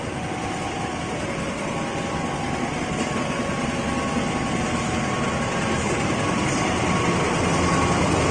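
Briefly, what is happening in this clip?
A KAI CC206 diesel-electric locomotive hauling a long-distance passenger train, coming closer through the station. The rumble of its engine and wheels grows steadily louder.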